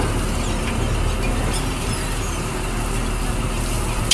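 Steady low drone of a fishing vessel's engine and deck machinery, with faint high squeaks partway through and one sharp knock near the end.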